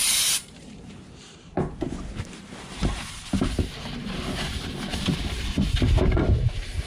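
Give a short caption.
Aerosol brake cleaner spraying into a metal transmission pan: a few quick short bursts.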